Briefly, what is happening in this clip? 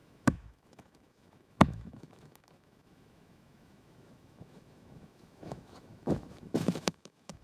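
Rinaldi Calabria axe chopping into a rotted fallen log.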